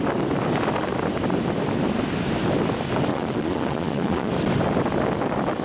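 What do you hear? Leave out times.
Tropical-storm wind blowing hard across the microphone, mixed with the rush of waves and surf, a loud, steady roar of noise.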